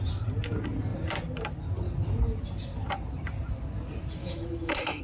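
Light metallic clicks and taps as a greased motorcycle front sprocket is handled and slid by hand onto the engine's output shaft. A sharper click comes about four and a half seconds in.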